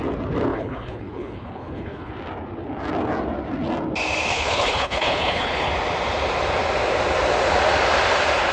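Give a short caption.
Fighter jet engines.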